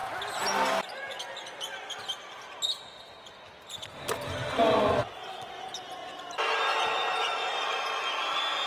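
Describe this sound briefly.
Basketball game sound in an arena.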